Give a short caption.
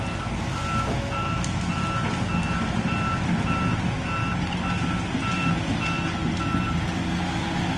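Volvo tracked excavator's diesel engine running steadily under load, with its travel alarm beeping evenly in two long runs as the machine moves. A few sharp cracks of wood splitting and limbs breaking as the bucket pushes into the trees.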